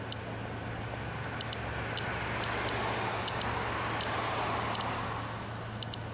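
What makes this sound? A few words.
Geiger counter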